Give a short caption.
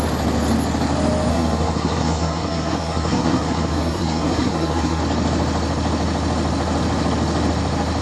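Cummins ISC diesel engine of a 1999 NovaBus RTS transit bus, heard from inside the bus.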